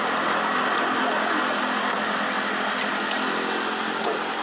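Motor vehicle engine idling with a steady hum, and a few sharp clicks and knocks over it.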